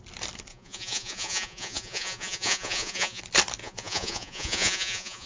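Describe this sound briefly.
Foil wrappers of basketball trading card packs crinkling and tearing as they are ripped open by hand, in irregular bursts.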